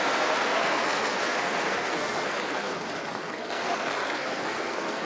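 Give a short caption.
Tennis stadium crowd applauding, a dense steady patter that slowly dies down.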